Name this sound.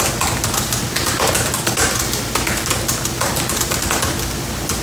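clicking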